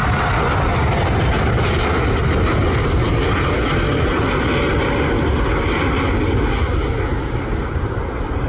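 Jet engines of a Saudia Boeing 787-9 at high power as it climbs out after take-off: a loud, steady roar with heavy low rumble, easing slightly near the end as the aircraft draws away.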